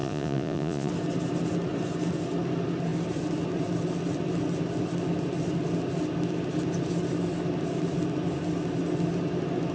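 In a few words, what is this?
machine hum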